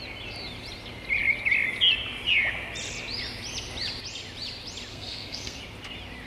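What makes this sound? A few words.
bird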